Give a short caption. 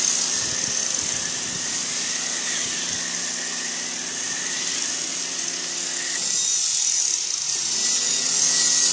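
Pressure washer spraying foam onto a car: a steady hiss of spray with the pump motor humming underneath.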